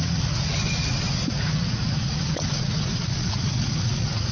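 A motor running steadily with a low hum, and one sharp click about two and a half seconds in.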